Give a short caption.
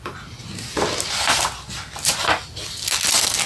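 Clear plastic sleeves and card being handled, crinkling and rustling in a run of irregular crackles.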